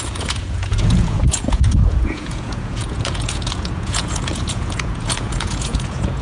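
Light metallic jingling and clicking in irregular short bursts while a person walks across a carpeted floor, with a few low thuds about one to two seconds in.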